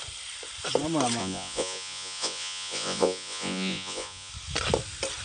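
Pork frying and sizzling in a wok-style pan while a metal ladle stirs it, scraping and clinking irregularly against the pan.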